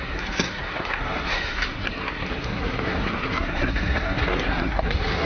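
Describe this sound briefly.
Enduro mountain bike descending a dirt and stone singletrack, heard from a camera on the bike or rider: a steady rough rumble and rattle from the tyres and bike over the ground, broken by a handful of sharp knocks.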